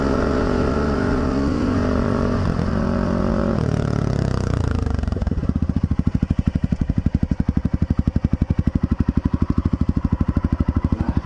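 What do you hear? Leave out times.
Honda XR650L's air-cooled single-cylinder four-stroke engine under way.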